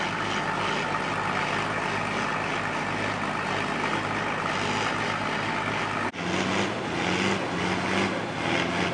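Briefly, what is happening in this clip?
Diesel lorry engine running hard under load. After a sudden cut, a Nissan truck's engine revs up and down as it strains to drive out of loose dirt, with people's voices around it.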